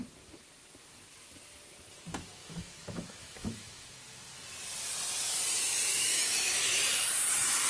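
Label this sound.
air brake valve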